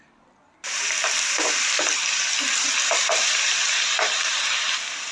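Finely chopped onion hitting hot coconut oil in a non-stick wok and sizzling loudly, starting suddenly about a second in, stirred with a slotted spoon, with occasional sharp clicks.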